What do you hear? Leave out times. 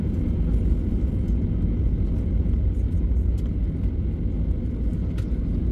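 Jet airliner cabin noise during takeoff and initial climb.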